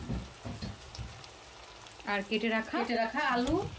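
Beef curry sizzling in a wok, with a few soft knocks in the first second and a half as potato chunks go into the pan. A person's voice is heard over it in the second half.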